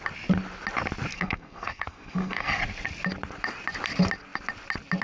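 Dragon boat crew paddling hard at racing pace: with each stroke a cluster of splashes and knocks from the paddle blades hitting and pulling through the water, about one stroke a second.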